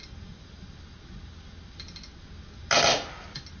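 A snare drum sample from an online beat-making program, played once about three seconds in: a single sharp crack that fades quickly.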